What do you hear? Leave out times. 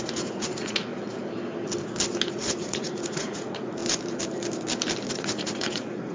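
A large kitchen knife shaving kernels off a fresh corn cob, a quick run of crisp cutting strokes repeated many times, with kernels dropping onto a plastic plate.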